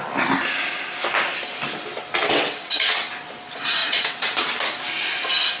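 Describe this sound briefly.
A heavy rock scraping and knocking on a concrete floor as it is pushed into position.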